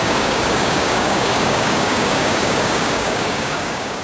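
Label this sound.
river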